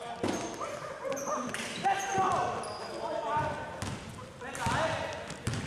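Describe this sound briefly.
Basketball being dribbled and bouncing on a hardwood court, with players' shouts ringing in a large sports hall.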